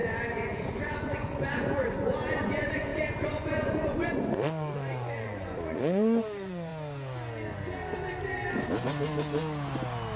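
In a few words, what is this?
motorcycle engine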